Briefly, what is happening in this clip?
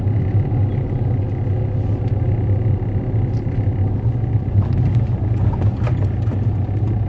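Car driving slowly in city traffic.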